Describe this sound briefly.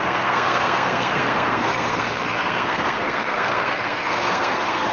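Boeing 747-8's four GEnx-2B turbofan engines at takeoff thrust: a loud, steady jet roar as the airliner climbs away after departure.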